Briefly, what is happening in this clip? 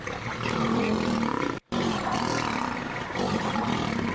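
Two male lions fighting, snarling and growling at each other at close range.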